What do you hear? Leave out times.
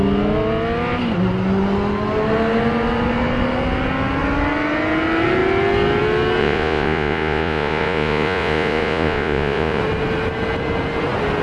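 Sport motorcycle engine pulling away from a stop and accelerating up through the gears.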